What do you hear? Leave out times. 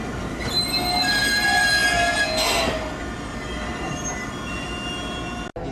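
Tobu 100 series Spacia electric express train pulling into a station and braking.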